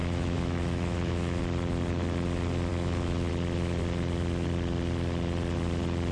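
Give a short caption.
Single-engine Cessna's piston engine and propeller running in flight: a loud, steady drone that holds one pitch throughout, with rushing air noise over it.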